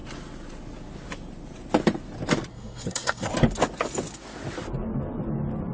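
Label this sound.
car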